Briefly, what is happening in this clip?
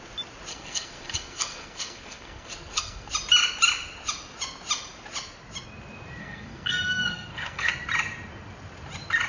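Black woodpecker calling from inside its nest hole.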